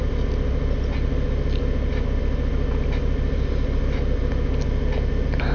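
Doosan 4.5-ton forklift's engine running steadily while the forklift moves forward, heard from inside the operator's cab, with a few faint clicks.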